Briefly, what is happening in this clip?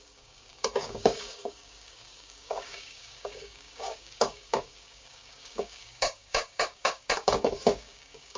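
Rice noodles and egg sizzling in a hot metal wok for pad see ew, with a metal spatula scraping and clanking against the wok as the noodles are tossed. The clanks come in irregular clusters.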